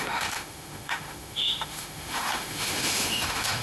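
A few sparse light clicks and a brief rustle from a small folding camera drone being handled, its plastic body and arms knocking in the hands. The sharpest clicks come about a second in and again near the end.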